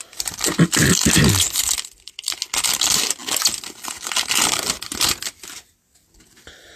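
Foil trading-card pack wrapper being torn open and crinkled by hand, a dense crackling that lasts about five seconds and stops near the end.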